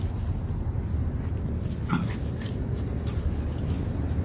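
A poodle gives one short, high whine about two seconds in, over a steady low rumble and faint crackling.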